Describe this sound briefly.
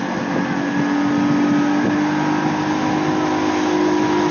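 Motorboat engine running steadily at towing speed over the rush of wake water and wind.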